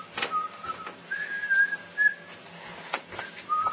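A person whistling a few short, slightly wavering notes, the longest held for about a second, with a few sharp knocks between them.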